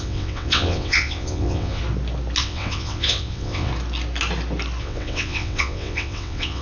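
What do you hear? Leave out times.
Close-miked chewing of a burrito: soft, wet mouth smacks and clicks, irregular, with a few sharper smacks now and then.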